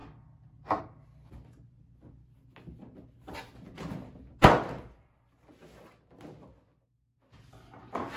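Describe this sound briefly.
A blade scoring a sheet of Formica laminate along a straightedge.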